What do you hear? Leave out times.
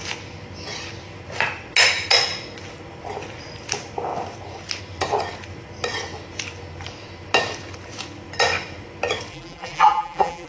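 Metal spoon stirring shredded vegetables and fritter batter in a glass bowl, clinking irregularly against the glass, with a few clinks louder than the rest.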